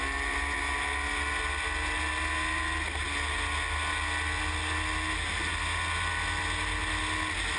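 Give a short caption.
A Sylva Phoenix sports racing car's Yamaha R1 motorcycle engine at racing speed, heard from on board. The engine note climbs and falls with the throttle.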